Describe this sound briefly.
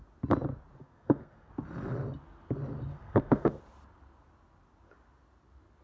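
Sharp knocks and clacks of tools and a plastic model dog head handled on a grooming table.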